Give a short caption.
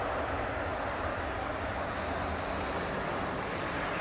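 Boeing 737-800's CFM56-7B jet engines running loud and steady as the airliner rolls out on the wet runway after touchdown.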